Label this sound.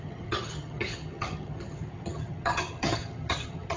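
mixing bowl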